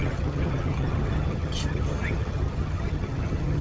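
Wind rumbling on the microphone over choppy water, with a brief high-pitched sound a little before halfway.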